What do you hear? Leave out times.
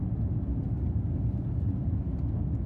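Airbus A350 cabin noise during the takeoff run and climb-out.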